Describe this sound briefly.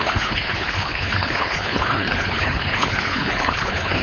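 Running water in a swimming pool: a steady, unbroken rush.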